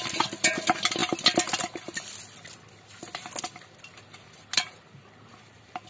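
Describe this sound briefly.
Live fish flapping in an aluminium pot, rattling and tapping against the metal in bursts.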